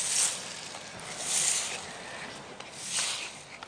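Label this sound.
broom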